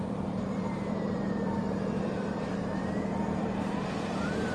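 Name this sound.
ambient hum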